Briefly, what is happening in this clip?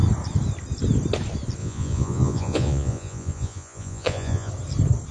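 Wind gusting on the microphone in swells of low rumble, over a steady high insect buzz, with scattered sharp clicks and short chirps.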